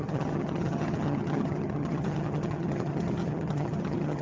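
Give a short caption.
Fireworks finale: a loud, unbroken barrage of shells bursting.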